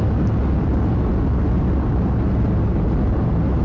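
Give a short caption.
Loud, steady low rumble of a car driving along a city road, heard from inside the car: road and wind noise with no clear engine tone.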